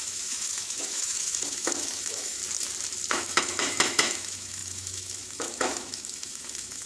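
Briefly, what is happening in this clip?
Gobindobhog rice sizzling as it is fried slowly in ghee and oil over low heat in a non-stick pan, stirred with a wooden spatula that scrapes across the pan.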